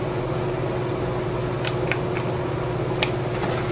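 Small plastic clicks and handling of a USB cable plug being pushed into the port of a palm-sized mobile printing hub: a few soft ticks about two seconds in and one sharper click about three seconds in, over a steady background hum.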